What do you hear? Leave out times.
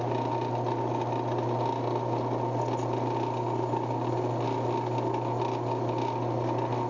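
Drill press motor running steadily, its spinning bit boring into a raw potato held up to it by hand.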